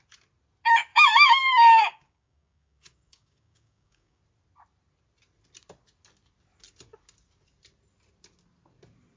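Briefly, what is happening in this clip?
Antwerp bearded bantam (Barbu d'Anvers) rooster crowing.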